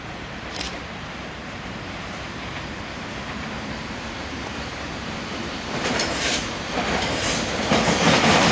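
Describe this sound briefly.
Alstom Metropolis AM5-M2 metro trains: one approaches and passes close on open track.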